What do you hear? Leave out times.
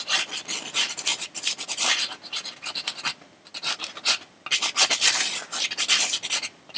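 Drawing strokes scratching on paper, many short strokes in quick, uneven succession.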